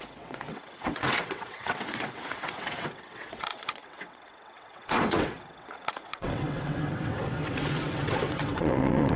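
Light clicks and knocks of luggage being handled, then one loud thump of a car being shut about four and a half seconds in. After that a car's engine and road noise run steadily from inside the moving car, growing louder near the end.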